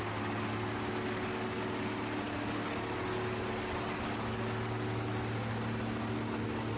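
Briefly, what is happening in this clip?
Concrete mixer truck's diesel engine running steadily, turning the drum while concrete is poured down the chute; its pitch shifts a little now and then.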